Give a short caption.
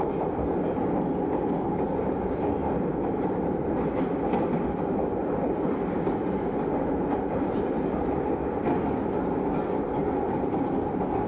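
Running noise inside a JR East E217 series electric train's motor car (equipment-renewed MoHa E216): the rumble of wheels on rail and the traction motors at a steady speed, with no braking or acceleration changes.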